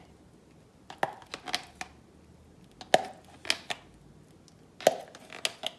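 Yogurt being tipped and scooped from a bowl into a stainless steel pan of chicken pieces: scattered light clicks and knocks of the bowl and utensil against each other and the pan, about ten in small clusters.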